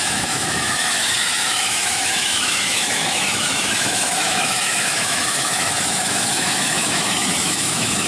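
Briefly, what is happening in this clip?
LNER A4 three-cylinder Pacific steam locomotive Bittern and its train running through a station at speed.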